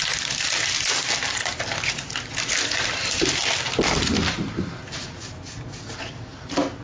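Foil wrapper of a Magic: The Gathering booster pack torn open and crinkled, a dense crackling for about four seconds, then quieter rustling.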